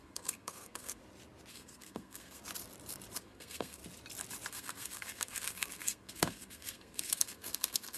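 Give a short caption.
Ambassadeur 1500C baitcasting reel being handled.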